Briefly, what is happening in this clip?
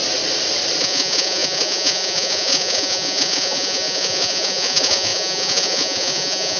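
Desktop FDM 3D printer printing, its cooling fans running: an even, steady hiss with a faint steady hum underneath.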